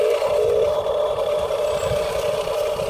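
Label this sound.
RC truck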